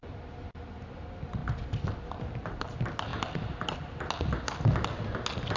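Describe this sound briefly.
Table tennis rally.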